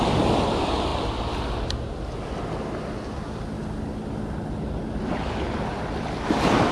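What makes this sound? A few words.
ocean waves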